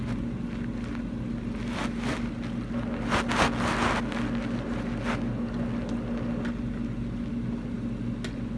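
A steady low hum on the call line, with a few brief bursts of rustling noise about two and three and a half seconds in.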